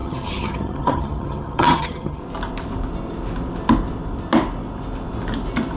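Scattered sharp wooden knocks and clicks of a screwdriver working at the adjustment screw of an old wooden level on a countertop, four of them standing out, the loudest about two seconds in.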